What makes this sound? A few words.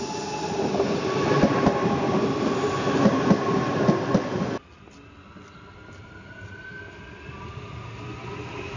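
electric train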